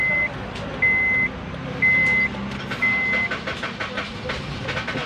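A Honda Civic FD's dashboard warning chime beeps about once a second, four times, over the starter cranking the 1.8-litre four-cylinder engine. The long crank comes from fuel drained out of the line during the fuel filter change.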